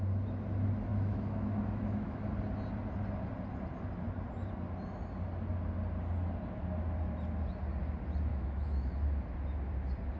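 Steady traffic noise from vehicles on an elevated highway overhead: a continuous low rumble and hum, with faint bird chirps high above it.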